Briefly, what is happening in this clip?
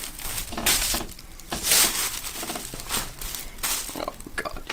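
Tissue paper crinkling in irregular bursts, with the soft rustle of a shirt being lifted out and unfolded by hand.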